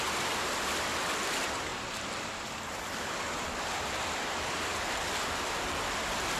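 River water rushing around an inflatable raft, with wind buffeting the action camera's microphone; a loud, even rush with a low rumble.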